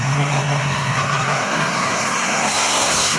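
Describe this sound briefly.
Single-turbocharged Pontiac Trans Am engine revving hard through a burnout, its pitch swinging up and down over and over as the rear tyres spin.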